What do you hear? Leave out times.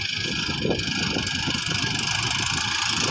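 Mahindra Arjun tractor's diesel engine running as it drives.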